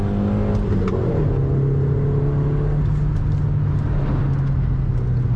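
VW Saveiro pickup's engine heard from inside the cab while cornering on a bend. About a second in its pitch drops, then holds as a steady drone that sinks slowly.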